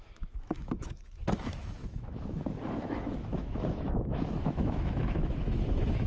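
A few knocks from the camera being handled, then a steady rush of wind on the microphone and a snowboard sliding over snow, slowly getting louder as the rider picks up speed.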